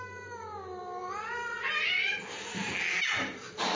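A cat yowling while it is held down: one long drawn-out wail that sags and rises in pitch, then louder, harsher yowls, with a loud rough cry near the end.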